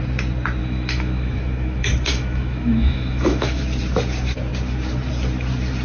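A small hand sanitizer bottle clicking sharply as it is opened and dispensed into the palm, the loudest two clicks about one and a half seconds in. After that comes the faint rubbing of hands spreading the sanitizer.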